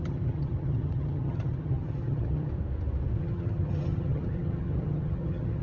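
Steady low rumble of road and engine noise inside a car's cabin at highway speed, with a couple of brief hisses about two and four seconds in.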